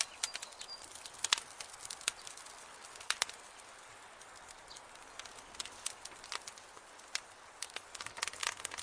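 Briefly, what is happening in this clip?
Wood fire crackling in a metal fire pit, with many irregular sharp pops and snaps over a steady hiss.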